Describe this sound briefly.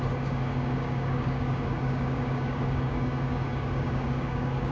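Steady whirring hum of a running desktop PC's cooling fans, with a low drone and a few faint, steady whines above it.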